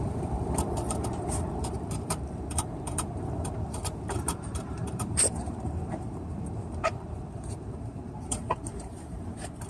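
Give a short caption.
Hens clucking softly in a coop.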